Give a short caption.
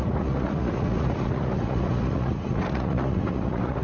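Loud, steady wind rushing over a phone's microphone while travelling along a road in a moving vehicle, with low road rumble underneath.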